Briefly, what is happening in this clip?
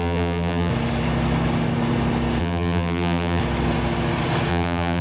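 Claas Dominator 208 Mega combine harvester working in a sunflower crop: its diesel engine and threshing machinery running steadily under load.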